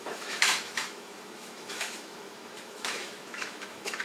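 Light handling noises: a short rustle-like noise about half a second in, then a few faint knocks and clicks of small objects being moved.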